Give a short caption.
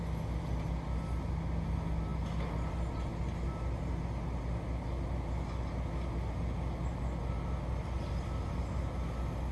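Heavy diesel demolition excavators running steadily, a continuous low engine drone.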